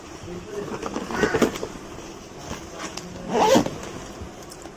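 Zipper on a child's school backpack being pulled, two short zips.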